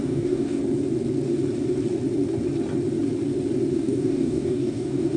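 A wooden spatula stirring vegetables in a wok, with a few faint light clicks and scrapes against the pan, over a steady low rushing noise.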